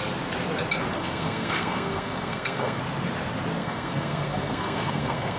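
Steady sizzling from a hot teppanyaki steel griddle, with a few light clicks of utensils.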